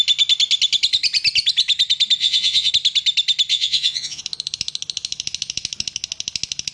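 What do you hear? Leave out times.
Fischer's lovebird's rapid, ticking 'ngetik' chatter, a fast continuous run of high notes.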